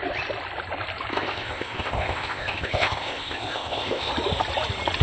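River water splashing and sloshing as fish thrash and break the surface, a busy run of many small, irregular splashes over a steady flow of moving water.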